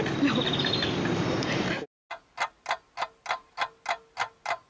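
About two seconds of noisy room sound that cuts off abruptly. Then a run of evenly spaced, clock-like ticks, about three and a half a second, with a faint steady tone under them.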